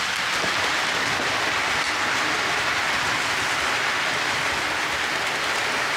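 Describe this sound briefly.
Model train freight cars rolling past on the layout's track: a steady rolling hiss of small wheels on rail with clicking over the rail joints.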